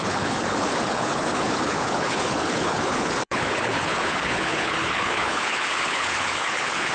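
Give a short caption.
Steady rushing noise of tyres hissing through standing floodwater, heard from inside a moving vehicle.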